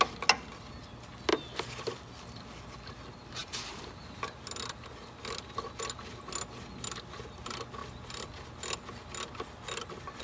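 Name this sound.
ratchet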